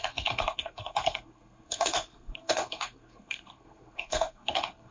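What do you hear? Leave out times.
Computer keyboard typing: faint single keystrokes spaced apart.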